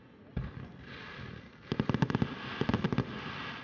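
Aerial fireworks shells bursting: one bang about half a second in, then a quick string of bangs and pops from about two seconds in.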